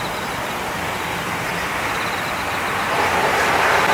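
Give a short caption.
Distant Rolls-Royce Trent XWB engines of an Airbus A350-941 taxiing at low thrust: a steady whooshing hiss that eases slightly.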